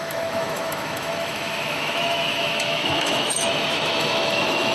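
Steady machinery hum with a steady tone in it, joined about two seconds in by a fainter high whine. A few light metallic clinks of hand tools and fittings come over it, the loudest about three and a half seconds in, while a lifting device is fitted onto a piston crown.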